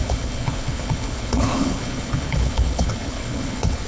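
Typing on a computer keyboard: irregular runs of key clicks as a command and a login are entered. A short, louder sound comes just before the end.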